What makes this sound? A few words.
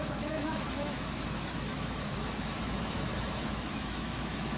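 truck engine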